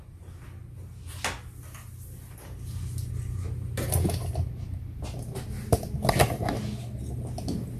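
Scattered knocks and clicks of objects being handled, loudest twice a little after the middle, over a steady low hum.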